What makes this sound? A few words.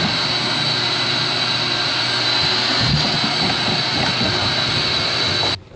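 cordless drill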